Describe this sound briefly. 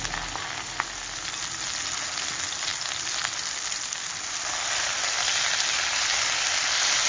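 Beef short ribs sizzling as they fry in very little oil in a hot enamelled cast-iron pot, turned with a wooden spoon.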